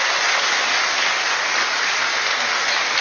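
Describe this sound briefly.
Large crowd applauding, a steady, even round of clapping.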